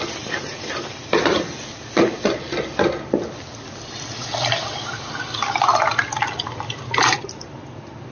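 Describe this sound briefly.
A spatula stirring and scraping thick curry masala in a wok, with several knocks against the pan.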